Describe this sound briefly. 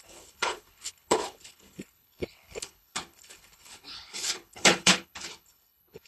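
Irregular knocks and clinks of hard objects being handled, like dishes or wood.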